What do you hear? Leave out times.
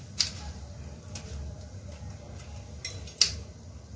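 Kitchen scissors snipping a green chilli into small pieces: a few sharp snips at uneven intervals.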